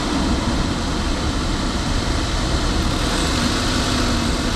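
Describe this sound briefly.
Car's engine and tyre-on-road noise heard from inside the cabin while driving, a steady rumble.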